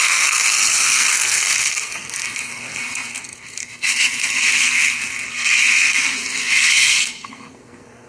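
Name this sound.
pebbles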